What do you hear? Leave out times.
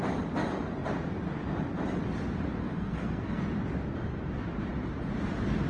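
R46 subway cars of a New York F train rolling out of an underground station, a loud, steady rumble with the clickety-clack of wheels over rail joints.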